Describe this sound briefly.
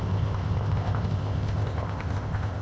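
Diesel engine of a military Humvee running steadily, a continuous low rumble.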